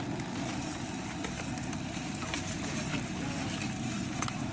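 Campfire crackling with scattered faint pops and one sharp pop about four and a half seconds in, over a low steady rumble.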